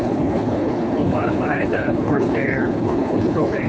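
Gas ribbon burner forge running with forced air: a steady, loud rushing noise from the flames at the row of cast-iron pipe nozzles and the electric blower that feeds them.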